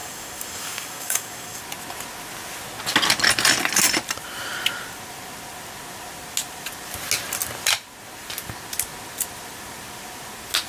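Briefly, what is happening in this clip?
Paper-craft handling: scattered sharp clicks and snips of small scissors cutting paper, with short crackly rustles of paper.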